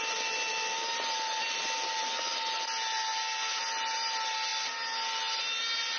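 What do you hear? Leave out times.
Belt grinder running with a small brass block pressed against the abrasive belt: a steady grinding hiss over a constant whine.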